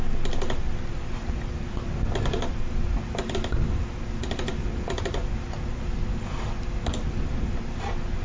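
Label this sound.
mouse click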